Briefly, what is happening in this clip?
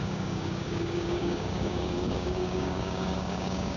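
Motorcycle engine running steadily while riding through traffic, with wind rushing over the microphone. Other motorbikes and cars are heard passing, their engines briefly rising and falling in pitch a few times.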